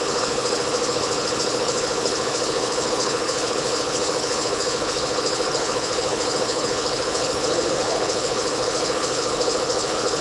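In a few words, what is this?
air compressor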